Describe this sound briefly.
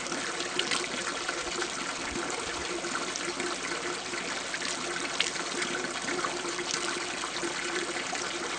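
Water piped in from a stream, left running out of a pipe spout and splashing onto a wet surface: a steady trickling splash with a few sharper splashes now and then.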